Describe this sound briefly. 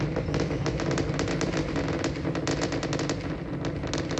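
Super Heavy booster's 33 Raptor engines climbing away, heard from the ground as a steady rumble full of rapid, irregular crackling.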